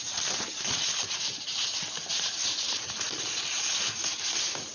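A sheet of paper being folded and creased into a paper boat: irregular soft rustles and small sharp crackles.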